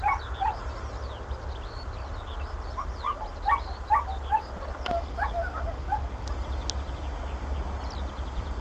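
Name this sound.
animal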